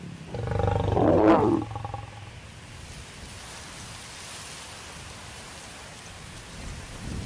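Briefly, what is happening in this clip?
Lions snarling and growling over a kill amid many short rising and falling whooping calls of spotted hyenas.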